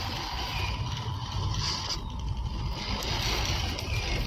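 1/10-scale RC rock crawler with a Jeep Wrangler body driving over gravel and stones: its small electric motor and gears whine steadily while the tyres crunch on the loose ground, over a low rumble.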